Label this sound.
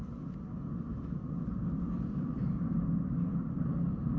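fireworks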